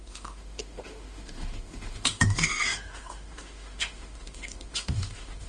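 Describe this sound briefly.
Close-miked chewing and biting of a mouthful of rohu fish curry and rice, eaten by hand, with many short wet clicks.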